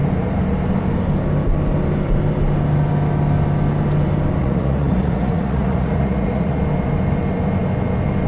Binckhorst, Laak, The Netherlands - airco fans
airco machines recorded with sennheiser me-66 and computer
13 March 2012, 17:30